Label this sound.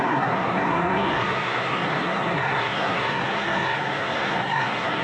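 generator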